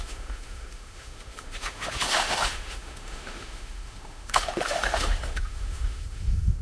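Water splashing and trickling in two short bursts, about one and a half and four and a half seconds in.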